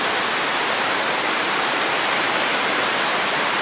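Steady rain, an even hiss that stays level throughout.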